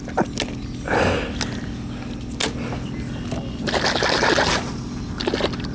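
A hooked bass being reeled in to the side of a boat: scattered sharp clicks and two short rushes of noise, one about half a second in and a longer one about three and a half seconds in, from the fishing reel and the fish at the water's surface.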